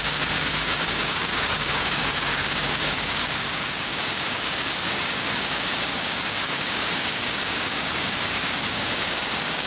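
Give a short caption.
Rain falling steadily in a storm, an even, unbroken hiss.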